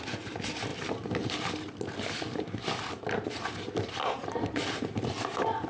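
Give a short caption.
A hand tossing raw potato fingers coated in cornflour in a bowl.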